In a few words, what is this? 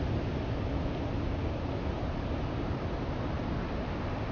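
wind noise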